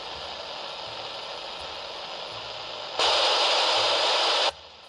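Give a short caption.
Open-squelch receiver hiss from a President Harry III CB radio's speaker with no antenna connected.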